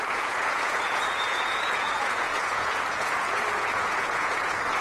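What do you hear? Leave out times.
Audience applauding steadily, a large crowd clapping.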